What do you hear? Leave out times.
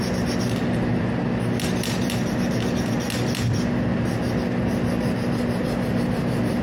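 A hand nail file rubbing back and forth across a long acrylic nail in short scratchy strokes, over a steady machine hum like a fan.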